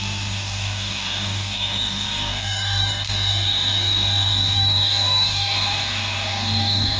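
Gyro rotor of an AGB-3K attitude indicator running on 400 Hz three-phase power, its high whine rising slowly in pitch as it spins up, over a steady low hum. A short click about three seconds in.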